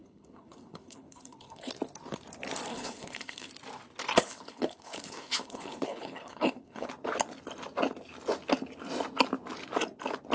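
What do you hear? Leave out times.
Close-miked chewing and crunching of crispy fried birria tacos, with wet smacking between the bites.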